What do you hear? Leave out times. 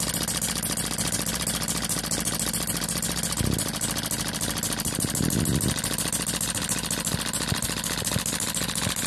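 Miniature Upshur single-cylinder four-stroke petrol engine running on its own, each firing stroke a sharp crack in a quick steady rhythm.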